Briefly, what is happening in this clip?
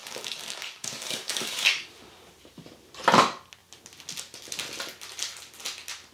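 Crinkly packaging of a pair of seamed tights being handled and opened and the tights pulled out.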